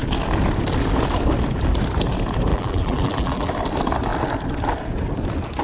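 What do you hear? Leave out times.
Mountain bike descending a rocky trail, heard from a camera mounted on the rider or bike: constant wind buffeting on the microphone over tyres rolling on rock and loose gravel, with the bike rattling and knocking over bumps.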